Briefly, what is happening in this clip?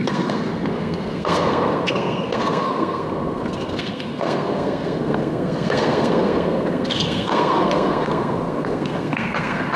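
A tennis serve and rally on an indoor hard court.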